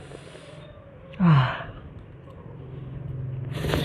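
A man breathing hard while eating spicy noodles. There is a breathy exhale, then a loud voiced sigh falling in pitch about one and a half seconds in, and a sharp rush of breath near the end. A few faint clicks of a fork against the plate come in between.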